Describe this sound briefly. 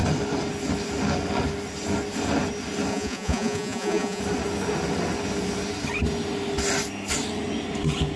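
Kärcher WD 6 P wet/dry vacuum running steadily, its motor tone dipping and rising slightly as the nozzle takes up debris. Crumpled tissues and plastic wrap crackle and rattle as they are sucked into the hose, in many short clicks.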